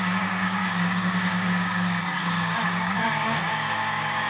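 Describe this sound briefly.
Drone's electric motors and propellers humming steadily, heard close up from the onboard camera.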